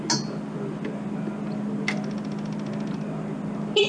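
A couple of faint clicks, then near the end two short, loud beeps from the IHI 9VX-3 mini excavator's electric horn, the second a little longer.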